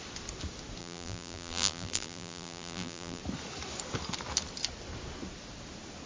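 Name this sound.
climbing gear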